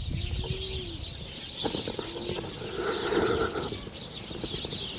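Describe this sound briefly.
A dove cooing over and over in short, low, arching notes.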